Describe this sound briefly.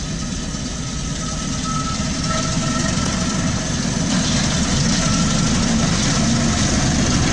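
BR Class 08 diesel shunter D3190, with its English Electric six-cylinder engine, running at low speed as it hauls empty coaches out of the station.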